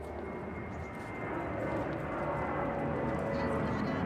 Wollankstraße, Soldiner Kiez, Berlin, Deutschland - Wollankstraße 60, Berlin - At the flower shop next to St. Elisabeth cemetery II
Wollankstraße - Im Blumenladen neben dem Eingang zum Sankt-Elisabeth-Kirchhof II.
Berlin, Germany, November 2012